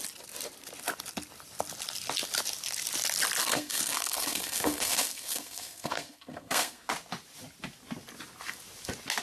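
Plastic wrap crinkling and tearing as it is worked off a DVD case by hand, with irregular crackles and a sharp snap about six and a half seconds in.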